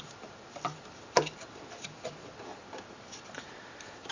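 A few faint, scattered clicks and taps of small laser-cut parts being handled and pressed onto a hobby servo's horn, the sharpest about one and a half seconds in.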